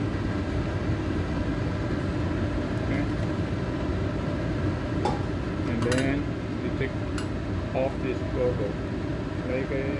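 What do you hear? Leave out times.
Beef broth boiling hard in a carbon-steel wok over a gas burner: a steady rushing noise with a steady hum underneath.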